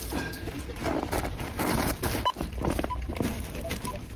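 Grocery packaging rustling and knocking as items are handled and scanned at a supermarket self-checkout, with a short scanner beep about two and a half seconds in.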